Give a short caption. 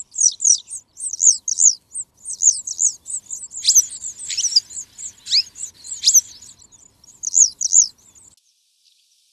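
Citrine wagtail singing and calling.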